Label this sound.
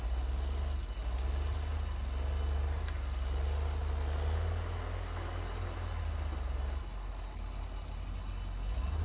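engine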